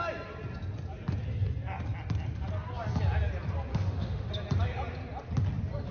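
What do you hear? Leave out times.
A basketball being dribbled on a hard indoor court floor.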